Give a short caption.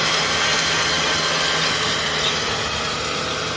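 Kubota M6040SU tractor's diesel engine running steadily under load as its rear rotary tiller churns through flooded mud, with a steady hiss over a low hum. It grows a little fainter as the tractor moves away.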